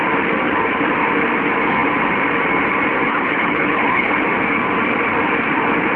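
Steady industrial machinery hum: a constant drone with a few faint steady tones over a hiss, with no distinct knocks or clanks.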